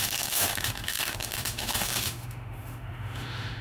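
Foil Yu-Gi-Oh! booster pack wrapper crinkling and tearing as it is opened by hand, a dense crackle for about two seconds that then dies down to quieter handling.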